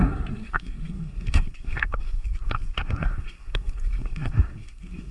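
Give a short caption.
Underwater water noise heard close up through a camera housing: churning and gurgling water with many irregular knocks and clicks as a large speared fish thrashes and is handled against the camera.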